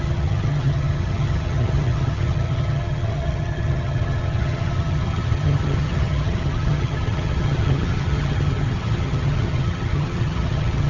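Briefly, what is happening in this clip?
Tour helicopter's engine and rotor heard from inside the cabin in flight: a loud, steady low drone with faint steady whining tones above it.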